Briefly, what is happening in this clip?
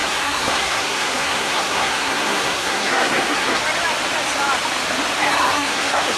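Steady rush of a shallow, rocky creek running over stones, with faint voices in the background.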